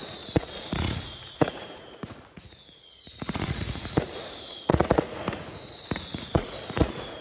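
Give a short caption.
Consumer firework cakes firing in a continuous barrage.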